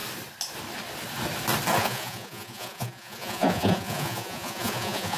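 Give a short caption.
Plastic bubble wrap crinkling and rustling as it is cut with scissors and pulled apart, with a few sharp crackles.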